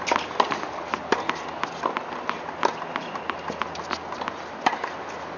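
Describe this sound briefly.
Tennis balls struck by rackets and bouncing on a hard court: sharp pops at irregular spacing.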